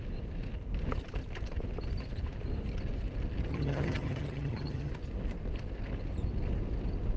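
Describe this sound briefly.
Mountain bike running down a dirt singletrack: a steady rush of wind and tyre noise, with clatter and knocks from the bike.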